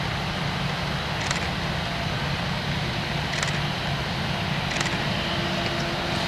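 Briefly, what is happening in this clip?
Claas Lexion 780 combine harvester running while cutting wheat, with the John Deere 6215R tractor pulling the chaser bin alongside: a steady engine drone with a low hum. It grows louder.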